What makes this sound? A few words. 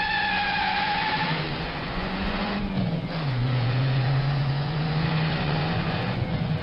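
tire squeal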